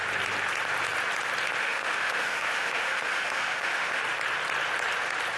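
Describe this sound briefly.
Congregation applauding.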